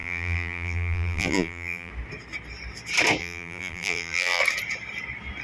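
Hands handling and fitting the casing panel of a Hitachi twin-tub washing machine: a few scattered knocks and short scrapes, about four in all, with quiet between.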